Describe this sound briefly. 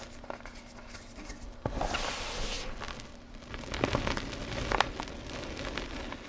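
Hands crushing and crumbling clumps of gym chalk: soft crunches and crackles.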